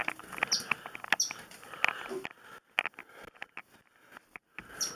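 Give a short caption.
Irregular knocks, clicks and scraping from things being handled and moved, with a few short high squeaks scattered through.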